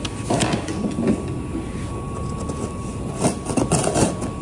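Cardboard parcel being handled and its packing tape cut open with kitchen scissors: rustles and scrapes, then a quick run of sharp snips and scrapes from about three seconds in.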